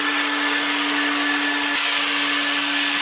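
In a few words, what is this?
vacuum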